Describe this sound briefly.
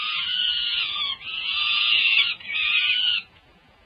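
Peregrine falcon chicks, about five weeks old, food-begging: harsh, wailing calls repeated one after another with short gaps.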